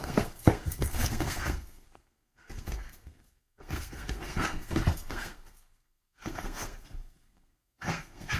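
A Siberian husky scrabbling and rubbing against a leather sofa and ottoman, paws scuffing and knocking on the leather. The sound comes in several short bursts, each cut off abruptly.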